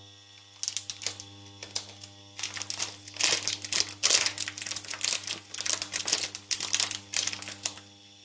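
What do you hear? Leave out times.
Steady electrical hum underneath.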